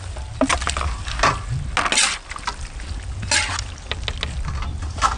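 Metal spatula stirring and tossing shredded cabbage, carrot and chicken in a large steel wok, with irregular scrapes and clanks of the spatula against the pan, over a low steady rumble.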